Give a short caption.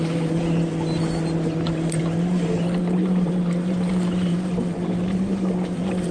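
A boat engine hums steadily.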